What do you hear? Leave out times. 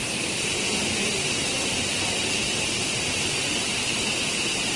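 Steady rush of flowing stream water, with a constant high-pitched hiss over it.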